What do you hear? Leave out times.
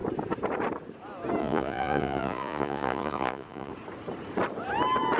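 Wind rushing over the microphone and the rumble of a moving ride vehicle.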